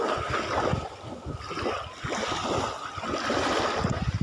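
Small waves washing up and draining back over a shallow sandy shore, in uneven surges.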